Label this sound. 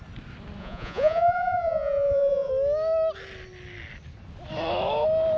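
human voice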